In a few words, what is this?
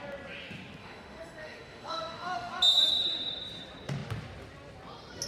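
whistle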